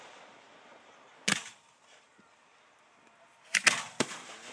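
Fireworks going off: one sharp bang about one and a half seconds in, then three quick bangs close together near the end.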